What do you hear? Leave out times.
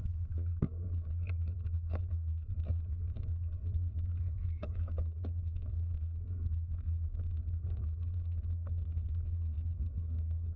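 A moving two-wheeler with a camera mounted on it.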